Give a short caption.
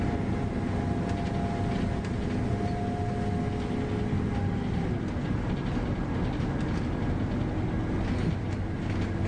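Scania K310UB bus under way, heard from on board: its 8.9-litre five-cylinder Scania DC9 diesel and ZF Ecomat six-speed automatic run with a steady rumble of engine and road noise and a whine.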